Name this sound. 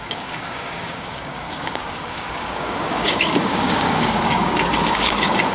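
car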